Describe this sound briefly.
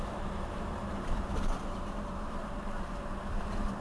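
Mercedes-Benz Citaro C2 city bus running, a steady engine drone with low rumble.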